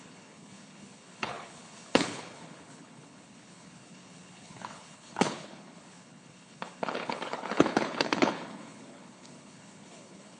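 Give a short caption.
Aerial fireworks shells bursting overhead.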